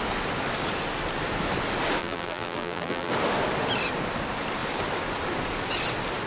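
Ocean surf washing onto a beach: a steady rush of breaking waves that swells a little around the middle.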